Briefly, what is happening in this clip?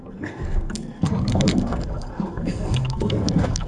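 Busy close-up handling noise while a fishing rod and spinning reel are worked on an aluminium boat: irregular knocks, clicks and rubbing, with muffled voices and wind in between.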